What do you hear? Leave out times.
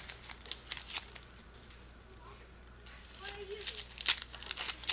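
Foil trading-card pack wrappers being torn open and crinkled by hand while cards are handled, in irregular bursts of crackly rustling. A steady low hum runs underneath.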